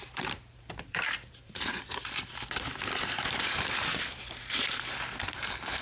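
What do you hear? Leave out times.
Plastic bag of rabbit food crinkling and rustling in irregular bursts as it is handled and food is taken out, with scattered clicks and knocks.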